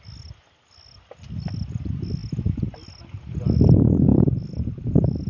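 Crickets chirping steadily, about three chirps every two seconds, over a loud, irregular low rumble that builds about one and a half seconds in and is strongest around the middle.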